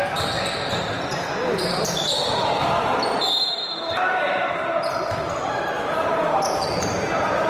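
Sounds of a basketball game in a large gym: a ball bouncing on the hardwood and players' and spectators' voices, with a reverberant hall sound. About three and a half seconds in, a referee's whistle blows briefly and play stops.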